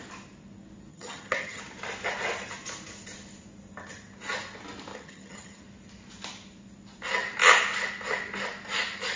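A small plastic cleaning tool scratches and scrapes at the underside and brush housing of a robot vacuum, working off dust that has caked on from wet mopping. A short run of strokes comes early on, then a faster, louder run of short scrapes over the last few seconds.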